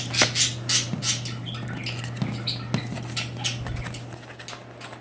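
Stiff picture cards being picked up off a wooden table and shuffled in the hands: a run of light clicks and scraping rustles, thinning out after about three seconds. A steady low hum sits under it.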